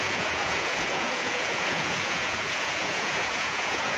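Heavy rain falling steadily.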